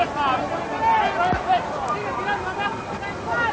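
Boxing crowd in the arena, many voices shouting and calling out over a steady hubbub, with one short dull thump a little under halfway through.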